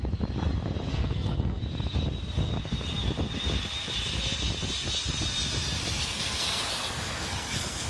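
Air Canada Rouge Boeing 767 jet passing low overhead on final approach. Its engines whine louder to a peak past the middle, and the high whine falls in pitch as the plane goes by. Wind buffets the microphone throughout.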